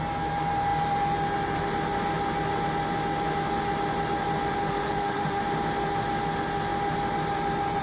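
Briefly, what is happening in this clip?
A steady mechanical whine from the fuel tanker's hydraulically driven pump, running off the truck's engine with the clutch engaged, over the hum of the engine.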